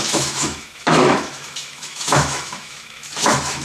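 A chef's knife chopping spinach leaves on a plastic cutting board: three separate chops a little over a second apart, each a sharp knock of the blade on the board.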